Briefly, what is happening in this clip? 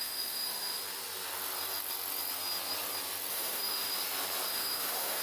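A large multirotor agricultural spray drone's electric motors and propellers drone steadily as it flies toward the listener, growing gradually louder. It is carrying a half-full spray tank.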